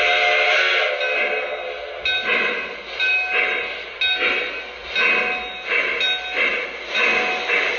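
Lionel Western Maryland Shay model steam locomotive's onboard sound system: a steady steam whistle that stops about a second in, then rhythmic chuffing, about two chuffs a second, as the engine runs along the track.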